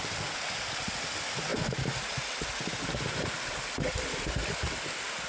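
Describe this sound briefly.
A shallow woodland stream running over rocks and small cascades: a steady rush of water.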